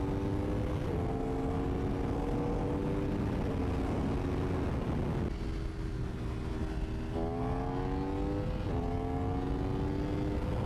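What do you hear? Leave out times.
Aprilia Tuono V4 1100 Factory's V4 engine under hard acceleration through the gears at highway speed. The pitch climbs and drops at each upshift.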